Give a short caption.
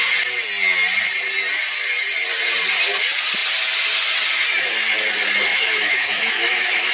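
Angle grinder cutting through a steel hex shaft, a bright grinding hiss over the motor, whose pitch dips and recovers as it bites under load.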